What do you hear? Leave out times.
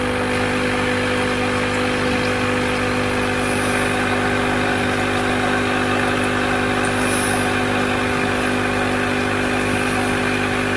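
Steady mechanical hum of running aquarium equipment.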